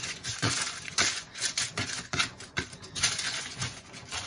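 Parchment paper rustling and crinkling on a metal sheet pan as loaves of bread dough are shifted and pressed into place, with a quick run of soft taps and knocks.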